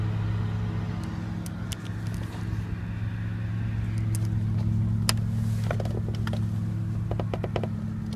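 A steady low motor hum, with a few sharp clicks in the second half.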